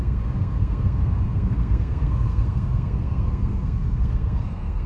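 Steady low rumble of a motor vehicle, its engine running with no change in speed or load.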